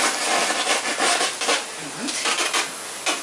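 Pencil scratching on paper mounted on a drawing board, in quick, irregular short strokes that come fastest about two and a half seconds in.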